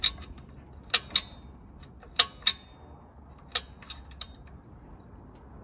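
Sharp metal clicks from the throttle linkage and return spring of a 79cc four-stroke engine with its governor bypassed, as the linkage is worked back and forth. The clicks come in quick pairs three times, then a few fainter single clicks follow.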